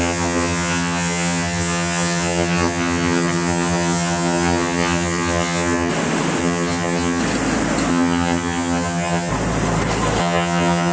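Tractor's diesel engine running steadily, a constant low drone with no change in revs.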